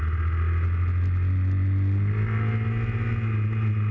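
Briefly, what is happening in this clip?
Honda Grom's small 125 cc single-cylinder engine running while riding in a group of motorcycles, its note rising and falling with the throttle.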